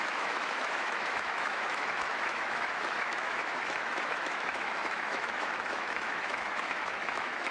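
Audience applauding, a dense, steady clapping that neither builds nor fades.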